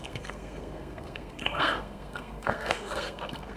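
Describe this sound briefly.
A person eating mutton with his hands: biting meat off the bone and chewing, with wet mouth noises and a scatter of sharp clicks.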